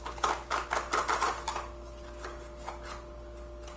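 A small cardboard perfume box being worked open by hand, with quick clicks and scrapes as a tightly fitting bottle is pulled out, bunched in the first two seconds and then one more click midway.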